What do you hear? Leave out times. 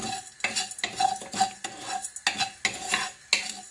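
Wooden spatula stirring whole spices as they dry-roast in a non-stick frying pan.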